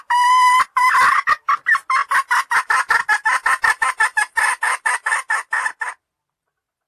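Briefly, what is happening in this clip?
Junglefowl hen (ayam hutan betina) calling: a drawn-out note rising in pitch.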